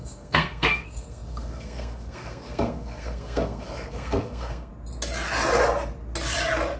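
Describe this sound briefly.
A ladle and a spatula stirring and scraping through milky gravy in an aluminium kadai, with scattered light knocks against the pan.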